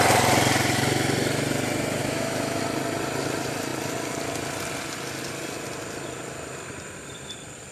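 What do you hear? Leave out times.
A motorcycle passing by.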